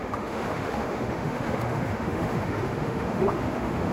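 A river rushing steadily, with a short rising chirp about three and a half seconds in.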